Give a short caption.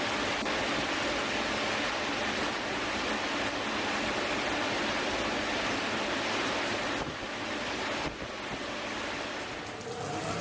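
Car-wash dryer blowers running at full power: a loud, steady rush of air with a faint steady whine.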